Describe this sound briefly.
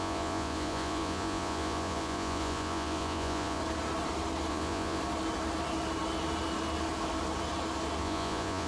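Electric ventilation blower fan running with a steady hum and a few steady tones, over a hiss from TIG welding on a P22 alloy steel pipe.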